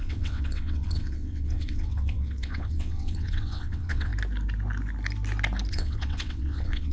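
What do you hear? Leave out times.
Shih Tzu eating dry kibble: a steady run of irregular crisp crunches and chewing as the pieces are bitten.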